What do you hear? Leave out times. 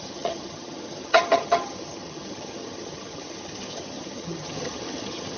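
Chopped onions sizzling as they brown in a frying pan.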